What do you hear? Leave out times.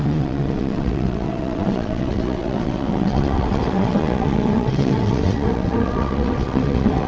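The B40 electric train pulling away and picking up speed, heard from a car window.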